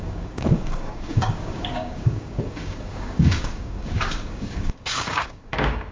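Household handling sounds: a few soft knocks and thuds, then several short swishes near the end.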